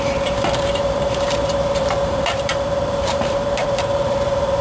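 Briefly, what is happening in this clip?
Scattered metallic clinks and knocks as a clutch disc and pressure plate are handled and seated against a Chevy 350 small-block's flywheel, over a steady background hum.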